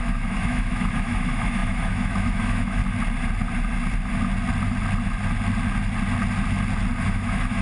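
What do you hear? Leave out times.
Flex-wing microlight trike's pusher engine and propeller running steadily in cruise flight.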